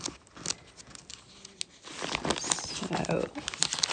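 Pages of a glossy paper catalogue being flipped and turned by hand: a run of quick rustles and crinkles that grows busier and louder about halfway through.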